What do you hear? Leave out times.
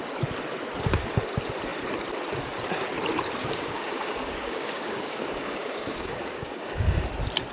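Steady rush of running water.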